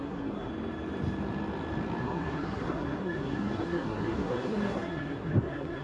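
Freightliner Class 66 diesel locomotive standing with its two-stroke V12 engine idling: a steady drone with a constant whine. There is a single short knock about five and a half seconds in.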